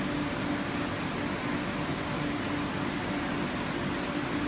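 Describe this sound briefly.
Conveyorised photo-etching and stripping machine running: a steady, even hum and rush of its pumps and conveyor drive, unchanging throughout.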